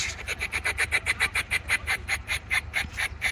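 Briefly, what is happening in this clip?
A man imitating a train with his voice.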